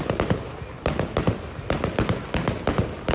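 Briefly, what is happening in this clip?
Fireworks display.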